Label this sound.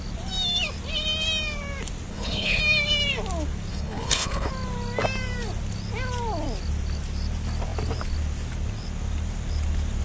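cat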